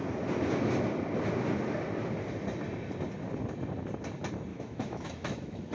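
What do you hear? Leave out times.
Passenger train running, heard from aboard: a steady rumble of wheels on the track.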